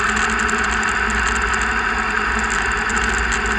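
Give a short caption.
Steady vehicle engine running with wind and tyre noise while travelling along a gravel road.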